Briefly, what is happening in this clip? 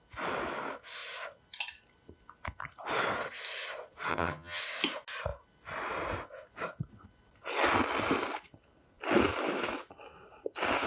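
Spicy instant ramen noodles slurped in a series of long, loud sucks.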